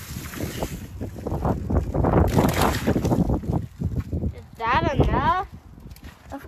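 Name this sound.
running water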